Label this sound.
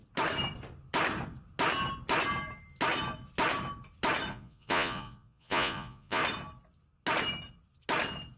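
gunshots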